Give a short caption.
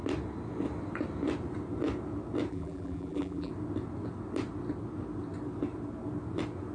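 Lumps of Belgorod chalk being bitten and chewed close to the microphone.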